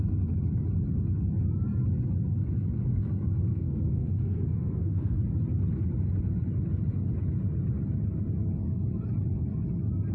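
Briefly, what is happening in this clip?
Steady, deep rumble of engine and airflow noise inside the cabin of a Boeing 777 descending to land with its flaps extended.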